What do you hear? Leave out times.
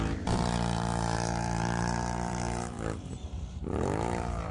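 ATV (quad bike) engine revving hard as it churns up a hill through deep snow, the note rising and falling with the throttle.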